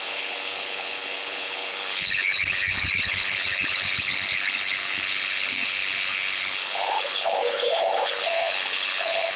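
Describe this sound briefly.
Paramotor engine and propeller droning steadily in flight.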